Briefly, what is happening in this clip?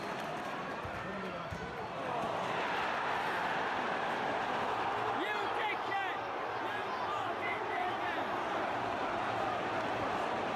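Large football-stadium crowd reacting to an away-side goal.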